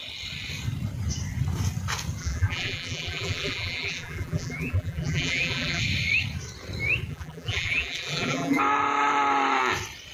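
A cow mooing: one long, steady call near the end, the loudest sound here, after several seconds of a low, rough rumble.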